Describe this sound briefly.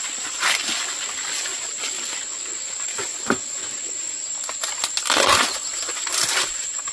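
Ears of corn being snapped off their stalks and dropped into a bucket among rustling corn leaves.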